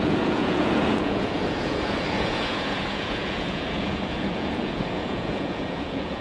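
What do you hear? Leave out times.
A diesel locomotive and its passenger carriages roll past close by with a steady rumble of engine and wheels on the rails.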